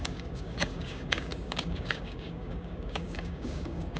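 Origami paper being folded and creased by hand against a tabletop: faint rustling with a scattering of short, crisp crackles as the folds are pressed flat.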